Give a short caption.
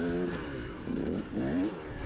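Dirt bike engine ridden hard, its pitch rising and falling over and over as the throttle is opened and closed.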